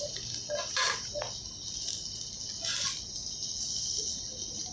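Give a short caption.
Rice pulao frying on a tawa with a faint steady sizzle, stirred and mixed so that the utensil scrapes and knocks on the pan now and then.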